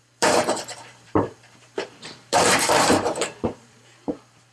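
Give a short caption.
Irregular knocks and thumps against a wooden door, with two longer bursts of scuffling, as a small ball is shot at an over-the-door mini basketball hoop and a child moves about beside the door.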